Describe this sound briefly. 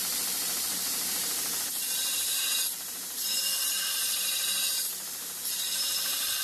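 Angle grinder running steadily on steel.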